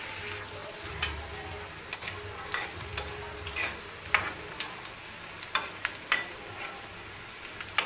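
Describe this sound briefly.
Chopped onions and dried red chillies sizzling in oil in a kadai, with a steel ladle clicking and scraping against the pan as they are stirred.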